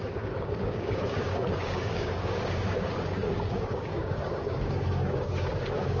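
Steady wind buffeting the microphone over open water, with a rushing waves-and-water wash and a low steady hum underneath that grows stronger in the second half.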